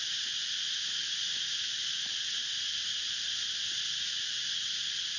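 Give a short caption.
Steady chorus of forest insects: an unbroken high-pitched hiss that holds at one level throughout.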